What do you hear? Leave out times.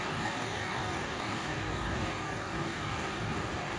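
Walt Disney World Railroad steam locomotive standing at a station, giving off a steady, even hiss with a low rumble underneath.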